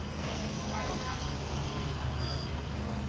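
Street traffic dominated by the steady running of nearby motorcycle engines, with faint voices in the background.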